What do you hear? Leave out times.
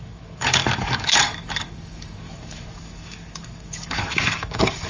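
Scissors snipping into coloured cardstock in a series of short, separate cuts with pauses between them.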